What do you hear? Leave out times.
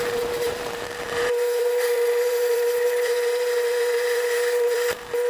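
1937 South Bend metal lathe turning 2-inch bar stock while a carbide-tipped tool cuts into it: a steady high whine over the hiss of cutting. The sound breaks off briefly a few times.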